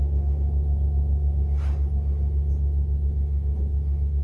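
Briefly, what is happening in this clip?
A large gong's long ring slowly dying away: a deep hum with a shimmer of higher tones that fade first.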